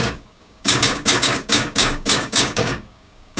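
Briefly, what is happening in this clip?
Typing on a computer keyboard: quick, uneven key clicks in stop-and-go runs, with short pauses between the runs.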